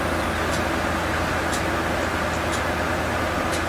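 A few faint, irregular small clicks as a vape cartridge is fitted to a vape pen battery, over a steady low room hum.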